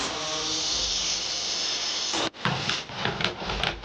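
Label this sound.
table saw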